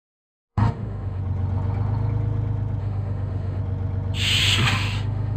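Bus engine starts suddenly under a second in and runs with a steady low rumble. About four and a half seconds in, a short pneumatic hiss sounds over it.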